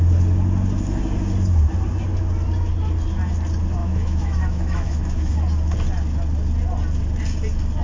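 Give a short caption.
Interior sound of an Enviro400 MMC hybrid double-decker bus with BAE Systems hybrid drive on the move.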